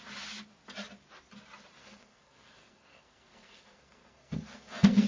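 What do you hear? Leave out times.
Small electric detail sander running with a steady motor whine while sanding old finish off a veneered wooden cabinet top.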